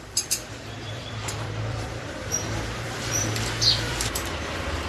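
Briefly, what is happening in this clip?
Metal hand tools clicking against a tyre inner tube's valve as it is gripped with pliers and tightened with a spanner.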